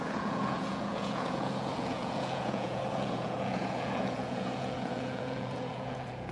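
Personal watercraft engines running as the jet skis speed across the water. Near the end a louder, steadier, lower engine hum takes over.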